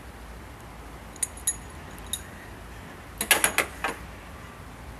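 Scattered light metallic clicks, then a short burst of clinking and rattling a little past halfway: a metal hand tool and car parts being handled in an engine bay.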